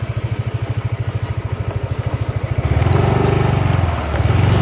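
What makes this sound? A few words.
motorcycle engine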